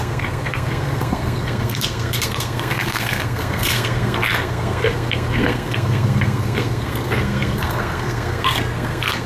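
A person biting and chewing a breaded, cheese-filled Cool Ranch Doritos Loaded snack, close to the microphone: irregular crisp crunches and crackles in clusters, over a steady low hum.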